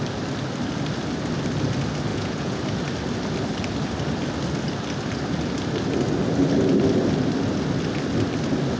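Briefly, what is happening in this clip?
Thunderstorm.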